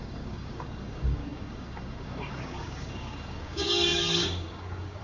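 A vehicle horn honks once for just under a second, about three and a half seconds in, over the low steady running of vehicle engines in street traffic. A short low thump comes about half a second in.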